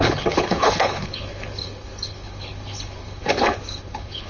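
Knocks and clatter of a petrol lawn mower being handled and tipped onto its side, ending in a sharp click about a second in, with another short scrape about three and a half seconds in. Faint bird chirps in between.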